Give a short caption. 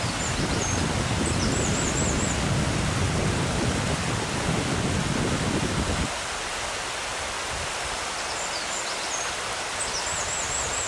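Steady wash of small surf breaking on a sandy beach.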